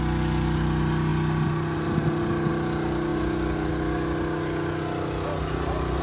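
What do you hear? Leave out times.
Yanmar 4JH-45 four-cylinder marine diesel running steadily at a constant speed, a low, even hum with no change in pitch.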